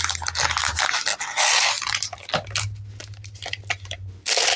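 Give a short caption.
A 2022 Chronicles baseball card pack being torn open: its shiny plastic wrapper crinkles and tears in the hands.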